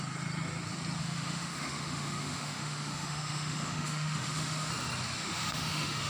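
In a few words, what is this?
vehicle engine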